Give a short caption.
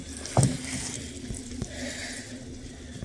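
A spatula turning chunks of goat meat in a thick oily paste in a glass bowl: soft wet squelching and scraping.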